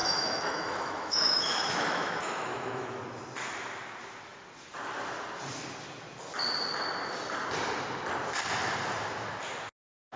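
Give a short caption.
Table tennis rally: the ball clicks in quick alternation off the paddles and the table, each hit echoing in a large hall, with a few short high squeaks.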